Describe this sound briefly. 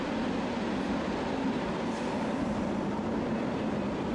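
Old six-axle Wegmann articulated tramcars running on street track, a steady rumble of wheels on the rails.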